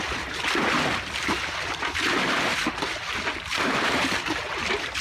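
Muddy pond water being scooped with a plastic pot and thrown out, a splash and slosh about once a second: the pond is being bailed out by hand to get at the fish.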